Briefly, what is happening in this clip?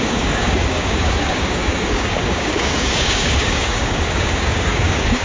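Ocean surf washing with wind buffeting the microphone: a steady rushing noise over a low rumble.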